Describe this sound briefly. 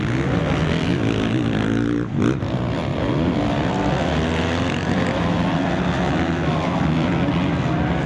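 Motocross race bikes on the track, engines revving up and down as the riders accelerate and shift.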